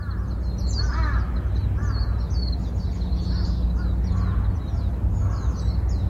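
Wild birds calling: many quick high chirps with a few lower, fuller calls scattered among them, over a low steady rumble.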